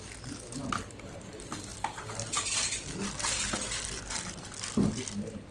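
Small metal parts and tools clinking and clattering as they are handled, with scattered light clicks and one sharper knock about four and a half seconds in.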